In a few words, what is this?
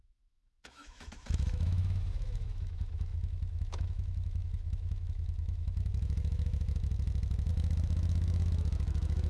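motorcycle engine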